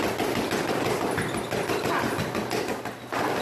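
Boxing gloves striking focus mitts in quick runs of punches, each a sharp slap, with a brief lull near the end, over a steady low hum.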